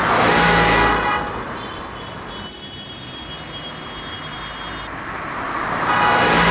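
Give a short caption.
Road traffic.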